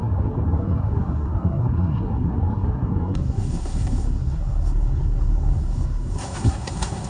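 Steady low road and engine rumble inside a car cruising on a highway. About six seconds in it gives way to lighter outdoor noise with scattered ticks.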